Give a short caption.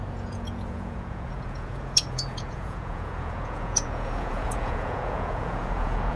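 A few short, sharp metallic clicks from a BMW X5 E53 rear brake caliper and pads being handled and fitted against the caliper bracket.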